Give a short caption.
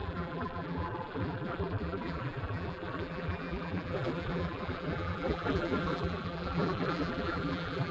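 Steady running noise of a CPTM commuter train heard from inside the carriage as it moves along a station platform, with a faint whine slowly rising in pitch and a few light clicks.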